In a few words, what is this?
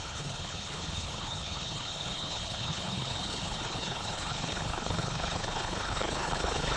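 helicopter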